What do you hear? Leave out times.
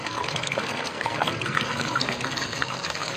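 A thin trickle of water falling off a rock ledge into a shallow pool: a steady splashing with many small droplet splashes.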